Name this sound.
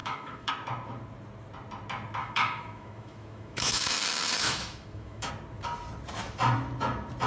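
MIG welder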